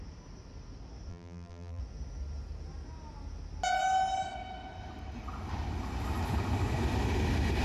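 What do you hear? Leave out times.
A passenger train of Intercity coaches running through a station at speed.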